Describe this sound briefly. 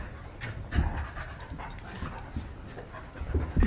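Bernedoodles panting close by while being petted and handled, with irregular scuffling and a few low thumps.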